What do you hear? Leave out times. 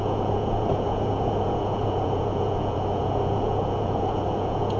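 Steady, unchanging hum and hiss of room noise, like a running air conditioner or fan, with a few faint clicks scattered through it.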